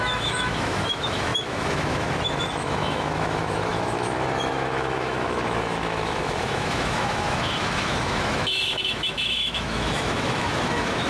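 Road traffic: engines of passing cars and minibuses running, with short car-horn toots near the start and a cluster of toots about eight and a half to nine and a half seconds in.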